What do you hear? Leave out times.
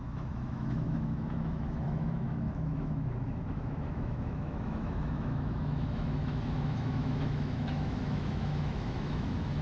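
Train running along the track, heard from inside the carriage.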